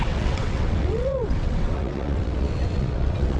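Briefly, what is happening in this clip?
Busy street ambience: a steady low rumble of traffic, with a few short voice calls.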